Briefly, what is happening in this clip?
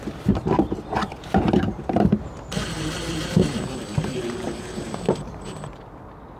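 Several sharp knocks of handling.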